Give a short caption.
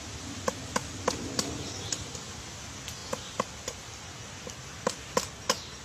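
Pileated woodpecker chiselling into a tree trunk, pecking out a large hole: sharp wooden knocks in irregular clusters of a few quick strikes with short pauses between. These are excavating blows that tear out wood, not an even drumming roll.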